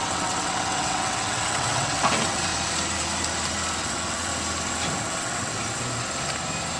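Vintage trolleybus moving slowly past with a steady running hum, broken by a few sharp clicks: one at the start, one about two seconds in, and a quick cluster near the end.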